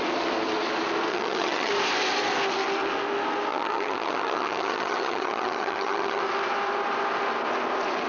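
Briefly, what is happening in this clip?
A field of race trucks' V8 engines running at speed around a short asphalt oval, several engines at once, their pitches wavering up and down as they circle.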